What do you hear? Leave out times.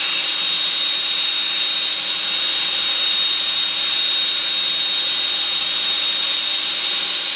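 Electric ducted fan of a model rocket running at speed on a test rig: a steady loud whine with a strong hiss.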